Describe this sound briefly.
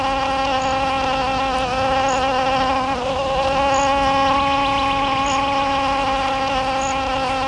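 Male thynnid wasp's wings buzzing in a steady, slightly wavering hum as it grips an orchid's female-mimicking lip and beats its wings, trying to fly off with it.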